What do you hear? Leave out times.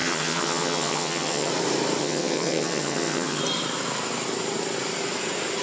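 Outdoor ambience: a steady, high-pitched insect drone over a hiss, with faint background voices.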